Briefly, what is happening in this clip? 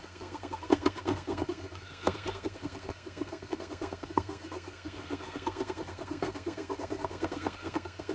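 Mechanical pencil with soft lead scratching in quick, irregular strokes along the engraved grooves of a wooden box lid, shading in a carved logo.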